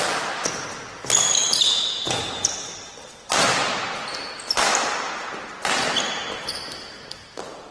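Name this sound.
badminton racket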